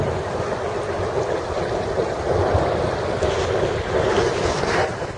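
Small waves washing onto a rocky shore, with wind blowing across the microphone, and a few brief rustles near the end.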